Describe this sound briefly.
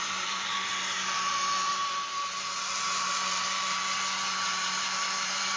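Hand-held hair dryer running steadily, blowing air to dry a freshly bathed cat's wet fur. Its rush of air carries a steady high whine at one pitch and a low hum, and it swells a little as the dryer is moved about.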